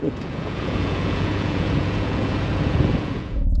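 Harley-Davidson V-twin motorcycle engine running under way, mixed with wind noise on the microphone, its pitch rising near the end before it cuts off.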